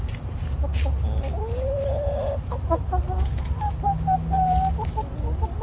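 Pet hen whining: one drawn-out note rising slightly about two seconds in, then a run of short, higher whiny notes.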